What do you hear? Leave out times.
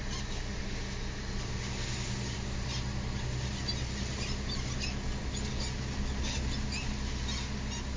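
Mercedes-Benz Actros MP1 2643 truck's V6 diesel engine running steadily while the truck drives along, heard from inside the cab. Many light clicks and rattles sound throughout.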